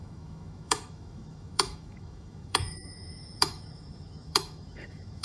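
Pyramid-shaped mechanical metronome ticking at a steady slow tempo, seven ticks about one every 0.9 seconds. A faint high ringing tone follows the tick about halfway through.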